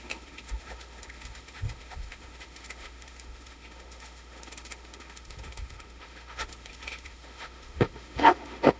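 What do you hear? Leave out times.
Small metal parts and hand tools clicking and clinking as the metal chassis rails of a 1/10 RC rock crawler are bolted together with small screws and lock nuts.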